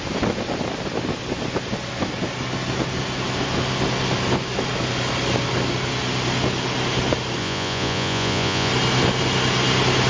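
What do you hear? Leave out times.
Tow boat's engine running at steady speed.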